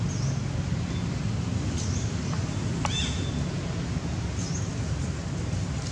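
A small bird chirping: a few short, high chirps a second or two apart over a steady low rumble, with one sharp click about two and a half seconds in.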